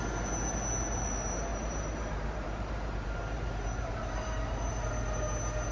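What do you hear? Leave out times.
Steady low drone of a ship's engines and machinery, an even rumble with a constant hum underneath.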